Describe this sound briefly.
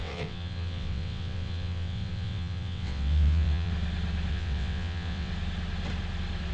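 2008 Toyota Tundra pickup's engine idling with a steady low hum.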